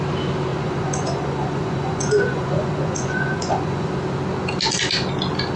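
Computer keyboard typing: a quick run of four or five keystrokes about four and a half seconds in and one more a second later, as a word is typed into a text field. Faint scattered clicks come before it, over a low steady hum.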